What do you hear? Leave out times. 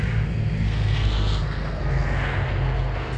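Propeller aircraft engine running: a loud, steady low drone with a rushing hiss above it.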